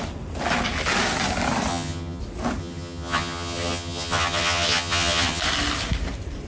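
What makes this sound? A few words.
flower pot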